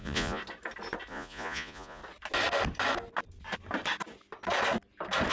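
Handling noise of rustling and scraping as wiring and tools are worked by hand, in uneven bursts, with several louder scrapes in the second half.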